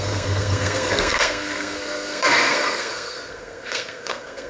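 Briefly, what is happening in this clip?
Electric hand mixer with dough hooks running, kneading a stiff dough in a stainless steel bowl, with the hooks knocking and scraping against the bowl several times.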